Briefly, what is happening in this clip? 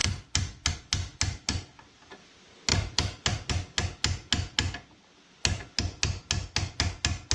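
Hammer tapping a socket on an extension, used as a drift, against the wrist pin of a new piston held in a vise, driving the pin out.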